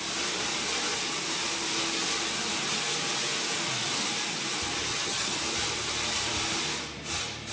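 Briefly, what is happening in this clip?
Tesla coil discharging: its sparks crackle and buzz loudly and without a break.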